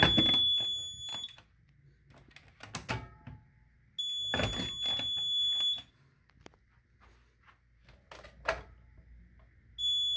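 Fire alarm panel's piezo trouble sounder giving a high steady beep about a second and a half long, three times, as the panel picks up the trouble. Clicks and knocks from a wall-mounted speaker strobe being handled come in between.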